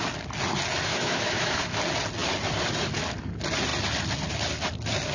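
Clear plastic bags of paddy rice crinkling, with the grains rattling inside, as they are shaken and squeezed by hand to spread the Trichoderma culture through the grain. Quick, dense crackling with a brief lull about three seconds in.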